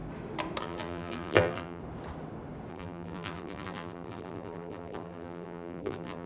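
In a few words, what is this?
computer keyboard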